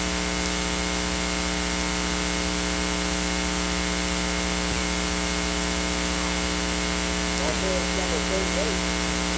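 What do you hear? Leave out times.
Steady electrical mains hum, a buzz of many evenly spaced tones at an unchanging level.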